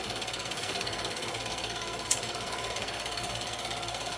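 Home-movie film projector running: a steady fast mechanical clatter from the film advance, with a faint motor hum. A sharp click comes at the start and another about halfway through.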